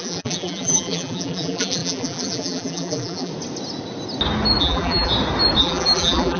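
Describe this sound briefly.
Small songbirds chirping and singing, many short high calls overlapping over a soft steady hiss.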